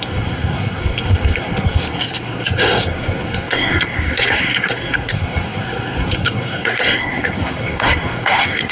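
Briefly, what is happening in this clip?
Chopsticks clicking and tapping against a metal frying pan as noodles are picked out of it.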